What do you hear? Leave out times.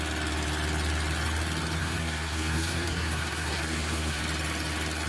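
Longtail boat's engine running steadily under way, a loud, even low drone, with the rush of water and wind from the wake over it.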